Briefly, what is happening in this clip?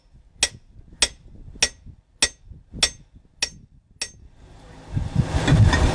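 Hand hammer striking the top of a steel drift, driving it into the hot slit eye of a coil-spring axe head on the anvil.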